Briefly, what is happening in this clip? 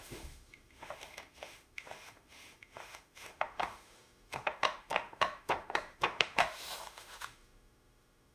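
A plastic yogurt cup with a foil lid being handled in disposable gloves.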